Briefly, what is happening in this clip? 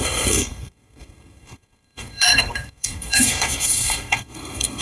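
A ceramic soup spoon scraping and clinking against a glass bowl in short bursts.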